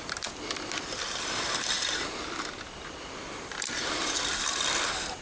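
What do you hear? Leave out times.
Fishing reel being wound in as a fish is played on a bottom line, heard faintly as soft mechanical rattling and clicking.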